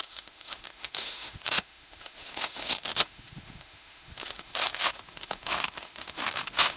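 Cardboard parcel being slit and torn open with a knife: packing tape and cardboard ripping and scraping in a run of short, irregular strokes.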